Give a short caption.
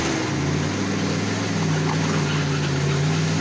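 Dodge Dakota pickup's engine revving hard against the automatic's torque converter to bounce the truck up over a rock.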